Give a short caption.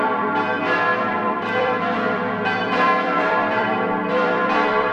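Several church bells pealing together, a continuous stream of overlapping strikes that ring on into one another: the ringing that calls to the evening prayer.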